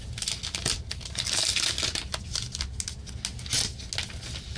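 Thin plastic protective film being peeled off the back of a new iPad Air, crinkling and crackling irregularly, loudest about one and a half seconds in.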